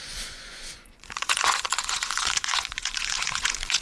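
A rapid, irregular run of crackling and crinkling clicks, starting about a second in after a faint hiss.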